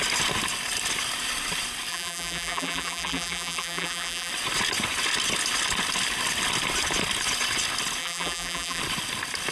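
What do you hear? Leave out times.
Mountain bike rolling downhill over loose slate gravel, heard from a camera on the handlebars: a continuous crackle of tyres on stones, with frequent rattles and knocks from the bike.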